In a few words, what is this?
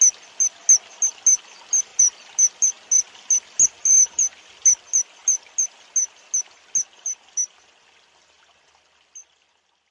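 bird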